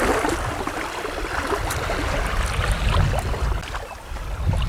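Wind rumbling on the microphone outdoors, gusting stronger about three seconds in and again near the end, over a steady hiss.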